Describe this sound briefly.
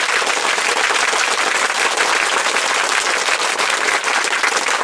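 Applause.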